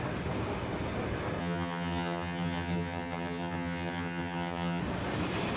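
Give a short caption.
ED4M electric multiple unit running, heard from inside the carriage: a steady rumble of wheels on rails with a low hum underneath.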